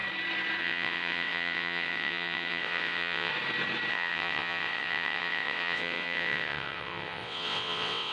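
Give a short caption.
A pencil makes three quick strokes along a steel ruler on plywood.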